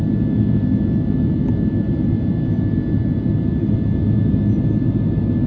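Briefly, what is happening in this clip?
Airliner cabin noise while climbing out after takeoff: a steady rumble of the jet engines and rushing air, with a faint, even high engine whine above it.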